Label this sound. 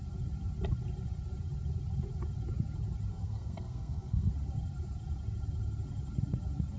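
rumble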